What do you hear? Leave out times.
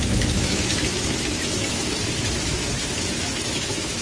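Torrential rain pouring down and splashing on paving and puddles in a thunderstorm, a dense steady hiss.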